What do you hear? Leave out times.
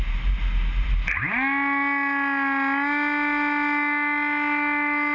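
Wind rushing over the microphone.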